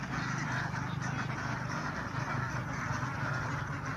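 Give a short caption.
A large penned flock of domestic ducks, around a thousand birds, quacking together: many calls overlap into one continuous, steady chorus.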